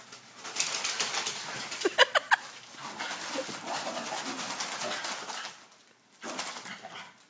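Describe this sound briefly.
Foil Valentine's balloon crinkling and rustling in repeated bursts.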